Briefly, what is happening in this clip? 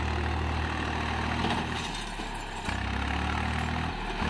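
Swaraj 735 FE tractor's three-cylinder diesel engine working under load as it pulls a loaded straw trailer out of a rough dip.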